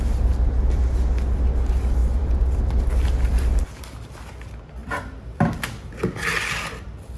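Large noni leaves being handled on a tabletop: a few soft knocks and a brief papery rustle as the stack is lifted. A low steady hum runs under the first half and stops abruptly about three and a half seconds in.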